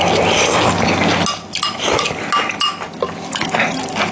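Table eating sounds: metal spoons and chopsticks clinking and scraping against bowls and a stainless steel pot. Denser and louder for the first second and a half, then a handful of sharp separate clinks.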